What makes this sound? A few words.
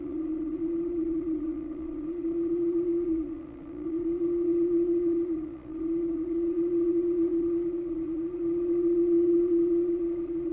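singing bowl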